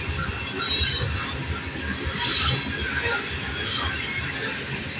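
Covered hopper cars of a Kansas City Southern grain train rolling past, with a steady rumble of steel wheels on rail. Three short, high metallic bursts ring out about a second and a half apart.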